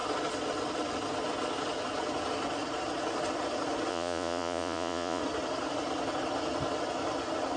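Steady engine-like mechanical drone, running evenly at an idle without changing.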